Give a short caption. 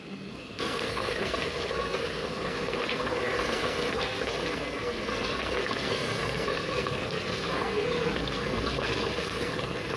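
Beef and yogurt masala sizzling and bubbling in ghee in an aluminium pot as it is stirred with a wooden spoon: the bhuna stage, frying the yogurt down after the water has cooked off.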